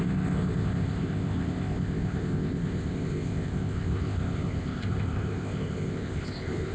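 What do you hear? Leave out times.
Mountfield SP535 HW petrol self-propelled lawn mower running steadily while cutting grass, its engine holding an even note.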